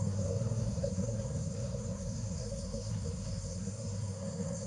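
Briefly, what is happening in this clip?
Steady high-pitched insect chorus over a low, even rumble.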